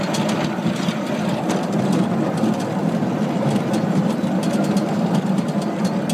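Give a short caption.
Small electric kiddie-ride train running along its narrow track, a steady rumble of wheels on rail with stretches of rapid rattling clicks.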